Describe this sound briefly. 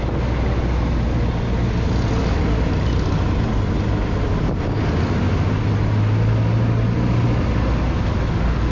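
Motor scooter engine running steadily, its pitch rising and falling with the throttle in stop-and-go riding. The engines of jeepneys and other traffic around it are mixed in.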